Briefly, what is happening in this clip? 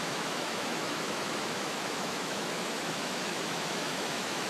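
Steady rushing of a tall waterfall heard from a distance: an even hiss of falling water that holds at one level throughout.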